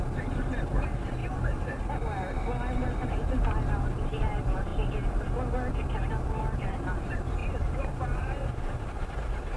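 Car cabin noise while driving slowly: a steady low rumble of the engine and tyres, with indistinct voices over it.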